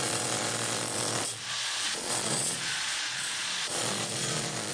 Plumber with jackhammer 3
Plumber with jackhammer breaks through the wall full of tiles
Recorded in the room with zoom H1n
wall, man-at-work, construction, shatter, plumber, Jackhammer, break, demolish, demolition